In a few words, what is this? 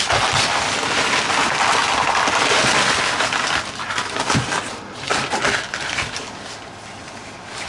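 paper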